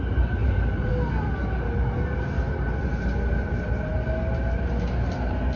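Running sound inside a JR East E233-8000 series electric train car: a steady rumble of wheels on rail with a motor whine that rises in pitch as the train picks up speed.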